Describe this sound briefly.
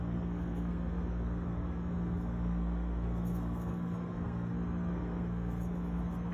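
Steady low hum over a constant rumble of outdoor background noise, with a few faint clicks.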